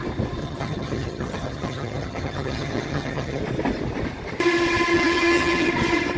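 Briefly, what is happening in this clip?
Steam whistle of Baldwin 2-6-6-2 articulated locomotive 1309, heard from right behind the tender.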